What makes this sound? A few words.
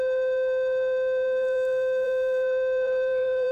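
electrosurgical unit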